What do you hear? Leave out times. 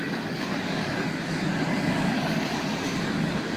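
Covered grain hopper cars of a long freight train rolling steadily past at close range: a continuous rumble of steel wheels on rail, with wheels clicking over rail joints.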